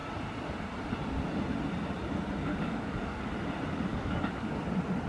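Sanyo Electric Railway 5000 series electric train running away into the distance: a steady low rumble of its wheels on the rails.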